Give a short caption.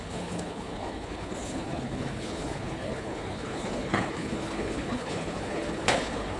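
Steady low machinery hum with a few steady tones in it, broken by a handful of light clicks and knocks.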